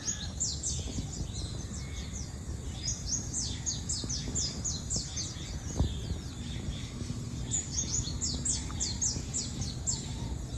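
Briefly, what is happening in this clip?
A bird singing outdoors.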